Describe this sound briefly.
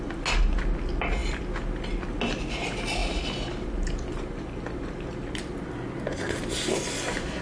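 Close-miked eating: a wooden spoon scraping and knocking against a bowl as rice is scooped, with chewing in between.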